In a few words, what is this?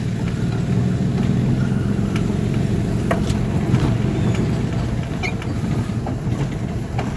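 SUV engine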